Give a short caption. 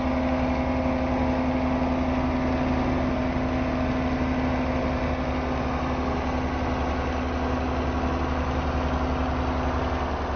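A large engine running steadily at a constant speed.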